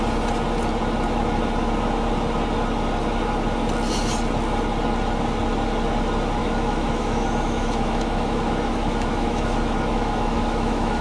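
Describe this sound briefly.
A steady mechanical hum at one constant pitch, engine- or motor-like.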